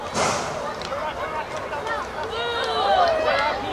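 Distant shouting from players and onlookers calling out across an open rugby league field, with no clear words. The loudest calls come in the second half.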